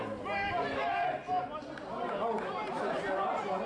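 Indistinct chatter of several voices talking over one another, with no single voice clear.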